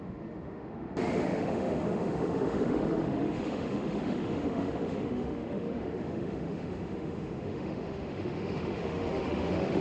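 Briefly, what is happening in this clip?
Empty test train on Dominator, a Bolliger & Mabillard floorless steel roller coaster, running through its loops with a loud, steady roar from the wheels on the track. There are no rider screams.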